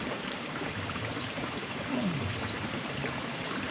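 Steady rushing background noise with no paddle or ball hits, and a brief low falling tone about two seconds in.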